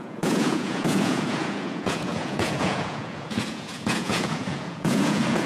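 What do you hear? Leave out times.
Fireworks display.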